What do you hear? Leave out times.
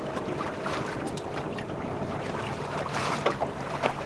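Water slapping and splashing against a small boat's hull in a light chop, with wind on the microphone.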